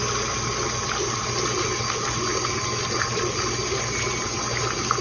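Stand mixer running with its wire whisk churning cream that is separating into butter grains and buttermilk: a steady, faint wet sloshing over a low motor hum.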